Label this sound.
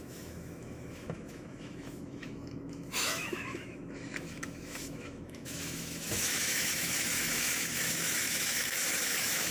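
clothing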